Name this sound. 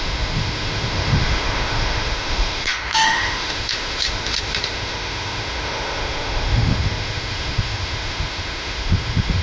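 rifle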